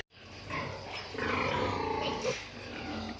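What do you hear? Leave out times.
Pigs grunting: a sow with her piglets, in short repeated calls.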